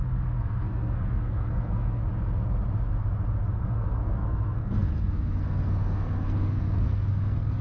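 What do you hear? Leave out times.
Cabin sound of a 1968 Buick LeSabre cruising at motorway speed: the steady low rumble of its 350 cubic-inch V8 with road and tyre noise.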